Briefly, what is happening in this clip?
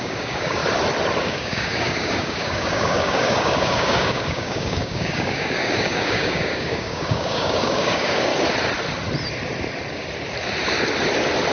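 Small sea waves washing onto a sandy beach.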